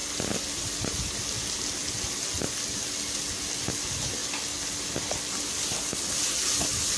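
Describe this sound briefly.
Shredded cabbage, carrot and beans frying in oil in a pan.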